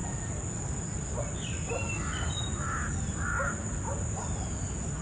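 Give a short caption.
Evening outdoor ambience.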